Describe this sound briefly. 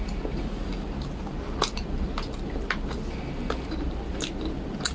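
Close-up chewing of braised pork belly and rice eaten by hand: faint, irregular small wet mouth clicks and smacks.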